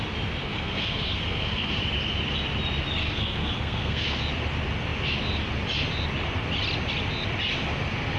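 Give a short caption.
Birds chirping: short high calls repeated at irregular intervals over a faint, steady low rumble.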